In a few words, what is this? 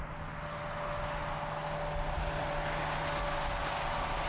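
vehicle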